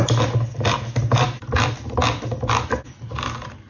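Hand-held crank can opener turned around the rim of a tin can, its cutting wheel clicking as it cuts the lid, about two to three clicks a second.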